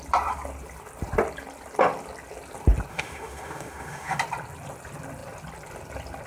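Sauce simmering in a wok of chicken and vegetables: about five scattered wet pops and gurgles over a low steady hum.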